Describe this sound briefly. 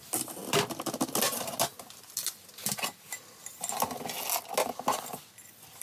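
Dry cat kibble scooped and poured into a hard plastic container in a series of separate pours, the pellets rattling and clinking. Sharp clicks of plastic being handled fall between the pours.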